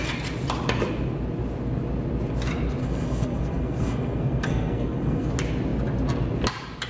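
Epoxy putty being pressed and smoothed by hand along a vinyl window frame: soft rubbing and scraping with small clicks now and then. A steady background rush drops away near the end.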